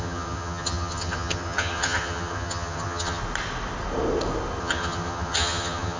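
Small screwdriver driving screws to fix a plastic quadcopter arm to the frame's circuit-board plate: faint, irregular clicks and ticks of the screw and the handled parts, the sharpest about five seconds in.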